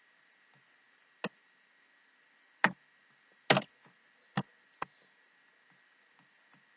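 A handful of sharp, unevenly spaced clicks from a computer keyboard and mouse, the loudest two about two and a half and three and a half seconds in, over a faint steady whine.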